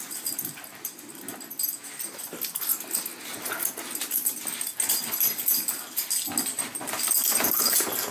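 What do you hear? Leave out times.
Two corgis play-fighting on a duvet.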